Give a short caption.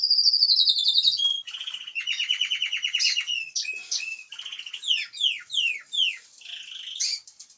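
Caged canaries singing: long rolling trills of fast repeated notes, alternating with quick chirps and twitters and short pauses.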